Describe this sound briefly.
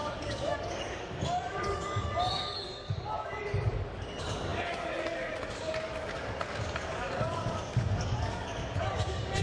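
Sound of an indoor basketball game in a large echoing hall: a basketball bouncing on the hardwood court, with players' and spectators' shouts and calls throughout.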